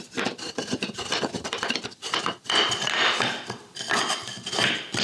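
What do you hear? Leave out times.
Thin wooden tambour-door slats clicking and clattering against one another and the workbench as they are handled, laid side by side and pushed together, in a run of irregular sharp knocks.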